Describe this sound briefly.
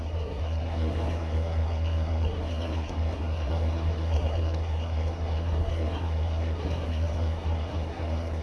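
Scania N230UD double-decker bus's five-cylinder diesel engine running steadily under way, heard from inside the lower deck as a deep drone over road and tyre noise, with faint high ticks coming and going.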